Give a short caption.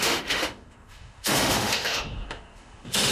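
Scrap metal being shifted and dropped into a truck bed.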